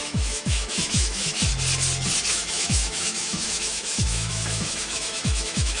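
500-grit sandpaper on a rubber sanding block rubbed by hand in quick back-and-forth strokes over a sealer-coated metal panel, a steady scratchy rasp that smooths the sealer coat before the base coat.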